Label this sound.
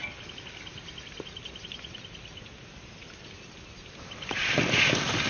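frying oil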